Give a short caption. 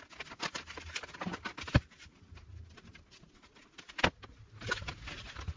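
Handling noises from a vacuum cleaner's plastic retractable cord reel and its power cord: rubbing and rustling along the cable, with scattered sharp clicks and knocks against the wooden bench.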